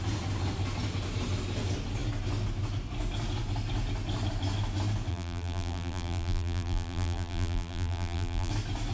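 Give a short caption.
El Camino's engine idling on a newly fitted Holley EFI at its first start, the idle hunting while the EFI self-learns.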